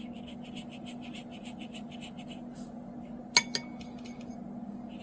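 Watercolour brush scrubbing wet paint onto paper in faint, quick strokes, about five a second. The strokes pause for a sharp clink with a short ring about three and a half seconds in, then start again. A low steady hum runs underneath.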